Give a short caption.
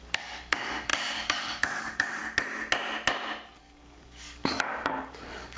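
Hammer driving small nails by hand into a thin wooden board.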